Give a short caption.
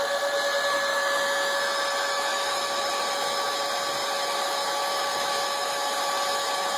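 Router on a drawer-slide CNC machine cutting lettering into pine, together with a Dyson vacuum sucking the dust away at the bit and the stepper motors driving the axes.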